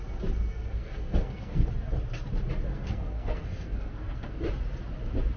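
Moving passenger train heard from inside a sleeper-class coach: a steady low rumble with irregular knocks and clatter from the wheels and coach.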